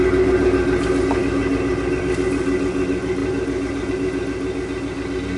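Pickup truck engine running steadily as the truck drives away, growing slightly fainter.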